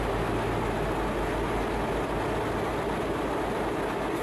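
Diesel-electric locomotive engine running close by, a steady heavy rumble with a dense mechanical noise over it. There is a brief dip and click near the end.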